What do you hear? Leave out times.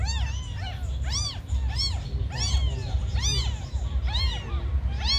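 Several newborn kittens mewing.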